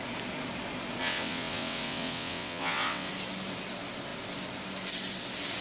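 Capellini and vegetables sizzling in a hot stainless-steel sauté pan with a steady hiss. Metal tongs scrape against the pan three times, at about one, three and five seconds in, as the pasta is lifted out onto a plate.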